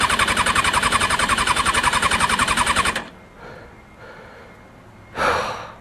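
Electric starter cranking a 2003 Kawasaki ZX-6R 636's engine in an even, rapid chatter for about three and a half seconds without it catching, then stopping abruptly: the no-start the rider later blamed on the tripped tip-over sensor after the drop. A short rush of noise follows near the end.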